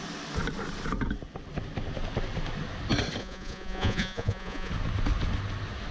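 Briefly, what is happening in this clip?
A thin pancake frying in a steel pan over a gas hob, with a steady sizzling hiss.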